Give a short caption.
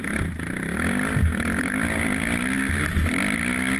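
ATV (quad bike) engine running under way, its pitch rising and falling again and again as the throttle is opened and eased.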